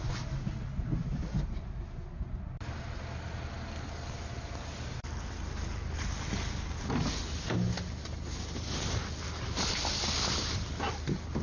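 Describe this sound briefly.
A parked car's engine left idling steadily to keep it warm, heard as a low hum. A few sharp knocks and a short rustle come later on.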